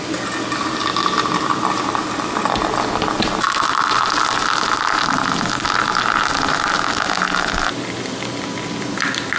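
Hot water poured from a kettle into a glass teapot over loose tea leaves: a faint trickle that becomes a louder splashing pour about three and a half seconds in, then cuts off suddenly, followed by a few light clicks.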